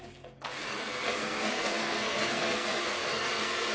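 Electric hand mixer switched on about half a second in, its motor whining up to speed and then running steadily as the beaters whip cold cream in a bowl. The cream is being semi-whipped, not taken to stiff peaks.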